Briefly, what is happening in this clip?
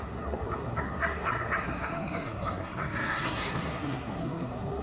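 Wild turkey gobbling.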